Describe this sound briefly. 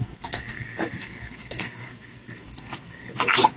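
Computer keyboard typing and mouse clicks: scattered single clicks.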